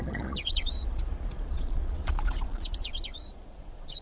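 Small birds chirping in three short bursts of quick, high, up-and-down notes, over a steady low outdoor rumble.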